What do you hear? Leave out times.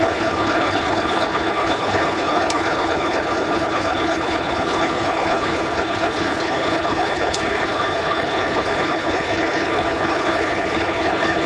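CSX diesel locomotives, a GP40-2 among them, running steadily as they roll slowly past at close range.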